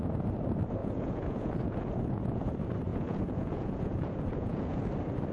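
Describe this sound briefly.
Wind buffeting the microphone of a camera on a moving electric bike: a loud, steady, deep rush of noise with no breaks.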